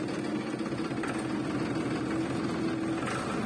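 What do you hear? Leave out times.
Motor of a DIY mini tractor running steadily with a dense, engine-like mechanical drone.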